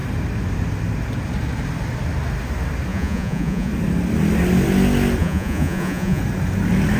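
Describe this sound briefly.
Street traffic running steadily, a low rumble of passing cars and motorbikes.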